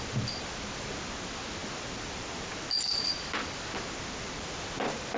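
Kittens at play on a vinyl floor: scattered light taps and clicks, with a brief high ring about three seconds in.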